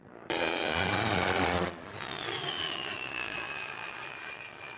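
A-10 Thunderbolt II's 30mm GAU-8/A Avenger rotary cannon firing one loud burst of about a second and a half, a buzzing roar that starts and cuts off abruptly. After it, the jet's turbofan engines go on with a whine that falls in pitch as the aircraft passes.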